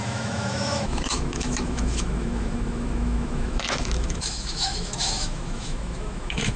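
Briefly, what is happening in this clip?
Small metal parts clicking and clinking as a screwdriver fastens a Noctua NH-D15 cooler's mounting spacers and bars onto an AM4 motherboard.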